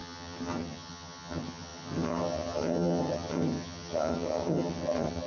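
Phone microphone rubbing and bumping against a shih tzu's fur, with scattered knocks and clicks and several brief squeaky sounds in the second half.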